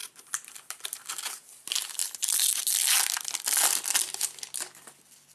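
Foil wrapper of a Topps Stadium Club baseball card pack crinkling loudly as it is torn open and pulled off the cards, from about one and a half seconds in until near the end. It is preceded by scattered light clicks of cards being handled.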